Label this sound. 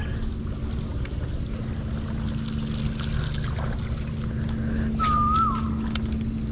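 bird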